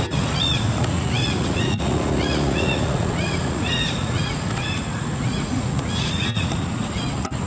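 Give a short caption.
Small birds chirping in many short, quick rising-and-falling notes over a low steady outdoor rumble.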